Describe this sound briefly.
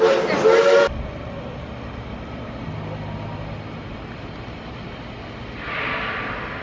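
Steam train's chime whistle blowing a loud chord of several tones over a hiss of steam.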